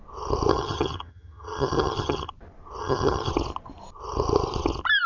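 A person loudly slurping hot coffee from a glass: four long drawn slurps of about a second each, one after another. Short falling squeaks come in near the end.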